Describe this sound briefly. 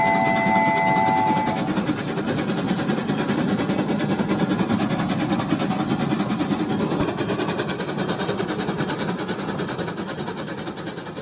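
Rail King toy train's small motor and wheels running along plastic track with a steady whirring clatter.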